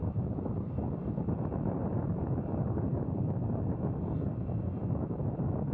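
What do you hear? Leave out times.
Wind buffeting a motorcycle rider's camera microphone at road speed, a loud steady rumble with no breaks.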